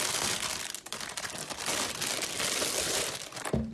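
Crinkly clear plastic wrapping bag rustling and crackling as a zippered sorting case is pulled out of it, loudest about three seconds in and dying away shortly before the end.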